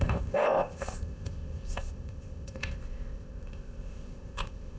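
Crafting tools and paper being handled on a table: a knock, then a louder short clatter about half a second in, followed by a few light clicks and taps.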